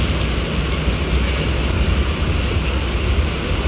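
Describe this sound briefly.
A coach's diesel engine running with a steady low hum as the bus drives slowly off a ferry ramp, under the even hiss of heavy rain.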